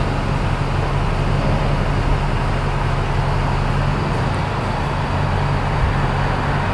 Swaythling Methodist Church, Southampton, UK - 022 At night